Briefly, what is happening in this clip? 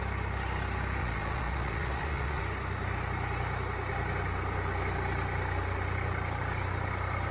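Tractor's diesel engine running steadily under load while tilling a flooded paddy field, growing gradually louder.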